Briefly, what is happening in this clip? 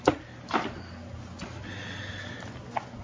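Plastic clicks and knocks from a Black & Decker Dustbuster hand vacuum being handled and its parts worked.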